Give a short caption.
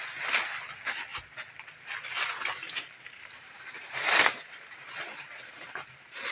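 Dry leaves and brush rustling and crackling irregularly as someone pushes and climbs through undergrowth.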